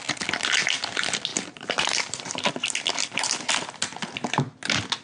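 Cellophane wrapper of a baseball card cello pack crinkling and tearing as it is handled and opened, a dense run of irregular crackles that thins out near the end.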